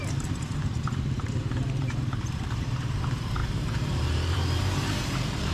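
Horse hooves clip-clopping steadily as a kalesa horse pulls the carriage, over a constant low rumble of the ride. A motor vehicle's hum swells and fades about four and a half seconds in.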